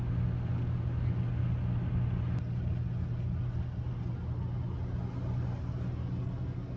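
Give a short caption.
Steady road and engine noise inside a pickup truck's cab at highway speed: a low hum over a broad rumble.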